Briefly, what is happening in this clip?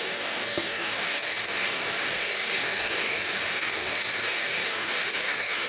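Eureka Forbes 800-watt handheld vacuum cleaner running with a steady motor whine.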